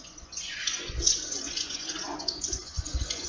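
Water running from an electric instant-heating faucet into a sink, splashing over a hand held under the stream.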